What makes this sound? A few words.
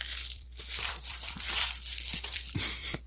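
paper wrapper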